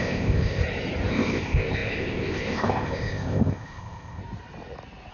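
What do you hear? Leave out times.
Southern Class 377 Electrostar electric multiple units running past, one after another.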